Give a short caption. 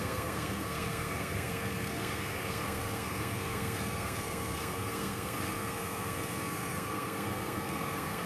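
Helicopter flying overhead, its steady rotor and engine sound mixed with a high-pressure washer running and spraying water, with a constant whine and hiss.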